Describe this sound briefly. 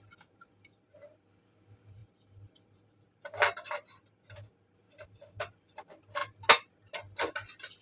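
Hard plastic and aluminium parts handled and set down against one another: scattered knocks and clicks.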